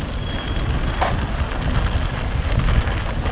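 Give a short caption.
Mountain bike descending a dirt forest trail at speed: wind buffeting the action camera's microphone and a low tyre rumble, with short rattles and knocks as the bike goes over bumps.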